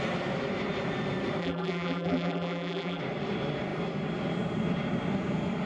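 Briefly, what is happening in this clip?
Boeing 737 jet airliner climbing out after take-off.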